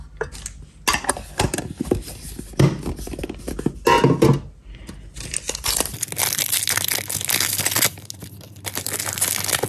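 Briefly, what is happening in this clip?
Handling and prising open a small metal card tin, with scattered sharp clicks and rustles.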